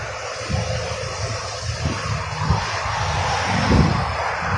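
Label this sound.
road traffic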